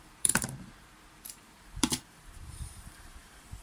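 A few sharp, light clicks and taps from a crochet piece and a crochet hook being handled on a tabletop: the loudest about half a second in, another about two seconds in, and a few fainter ones.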